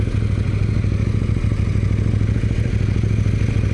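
KTM 790 Duke's parallel-twin engine idling with a steady low rumble, the bike stopped at a light.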